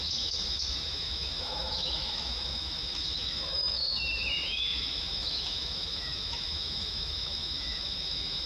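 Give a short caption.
Forest ambience: a steady high-pitched insect drone made of two even tones.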